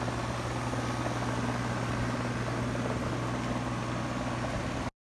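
Ruud Achiever heat pump outdoor unit running: a steady hum with a strong low tone under a broad rushing noise. It cuts off suddenly about four and a half seconds in.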